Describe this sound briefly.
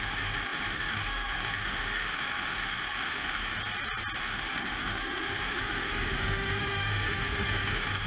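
Ski-Doo snowmobile engine running at speed.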